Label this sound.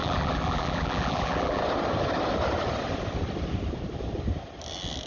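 wind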